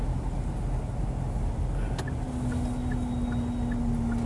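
Steady low rumble inside the cabin of a BAIC BJ40 L SUV, its engine and road noise. A steady low drone joins about halfway through and slowly sinks in pitch, over a faint, light ticking.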